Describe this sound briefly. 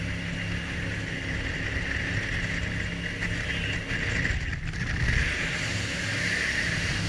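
Jet boat engine running steadily at speed along a river, with a constant rush of water and wind.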